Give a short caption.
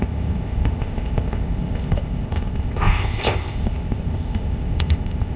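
Steady low rumble inside a car's cabin, with two short hissing swells and a couple of sharp clicks.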